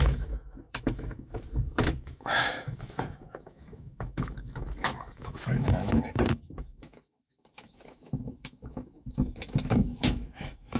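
Pop-top roof locking latches and fittings inside a VW T2 Bay camper handled by hand: a run of sharp clicks and knocks, with the loudest clunks about five and a half seconds in and a break of about a second soon after.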